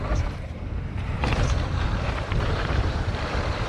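Wind rushing over an action camera's microphone, with a downhill mountain bike's tyres rolling and rattling over a hard-packed dirt trail at speed. The rush grows a little louder about a second in.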